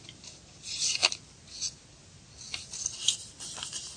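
Scissors cutting a small piece of white paper: several faint, short snips.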